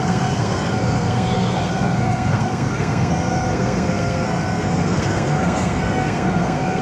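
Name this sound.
crossing bell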